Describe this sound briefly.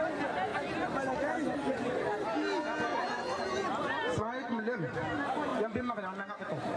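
Continuous speech: several voices talking over one another, without pause.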